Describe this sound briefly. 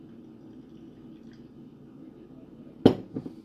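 Mango wheat ale pouring steadily from a glass bottle into a drinking glass.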